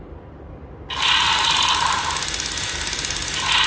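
The MPZ-02 Saber Tiger Zoids model's battery motor and plastic gearbox start about a second in and run with a fast, even clicking rattle. The sound turns harsher twice.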